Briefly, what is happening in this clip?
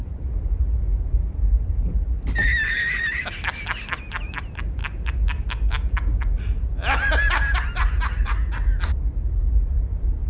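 Laughter in two bursts of fast ha-ha-ha pulses.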